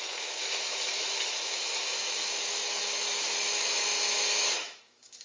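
Stick blender with a chopper bowl attachment running on high, grinding macadamia nuts, breadcrumbs and oil into a crumb crust; the motor cuts off about four and a half seconds in, followed by a few light clicks of the bowl being handled.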